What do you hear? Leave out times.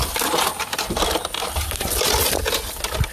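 Irregular rustling, crinkling and knocking as a nylon fishing net holding freshly caught tilapia is handled, over a low rumble on the microphone.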